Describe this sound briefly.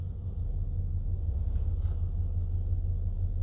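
ADL Enviro 400 double-decker bus engine and drivetrain rumbling.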